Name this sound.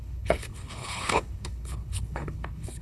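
book pages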